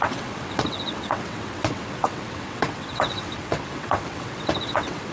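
Footsteps of two people walking slowly on pavement: separate sharp steps at an uneven pace, about two a second. A faint high trilling chirp comes in now and then.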